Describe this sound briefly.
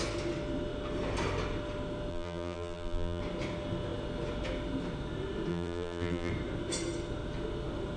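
Forge blower running steadily under a fired-up smithing forge, a constant hum with a low rumble, broken by a few sharp metallic clinks of tools being handled.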